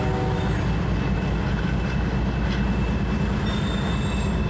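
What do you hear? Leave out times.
A loaded CSX freight train rolling past, its locomotives and cars giving a heavy, steady rumble.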